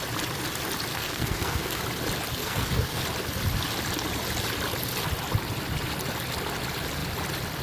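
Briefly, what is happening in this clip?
Kayak paddle strokes.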